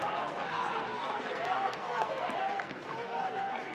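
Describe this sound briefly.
Match sound at a football ground: several voices shouting and calling over one another from the pitch and stands.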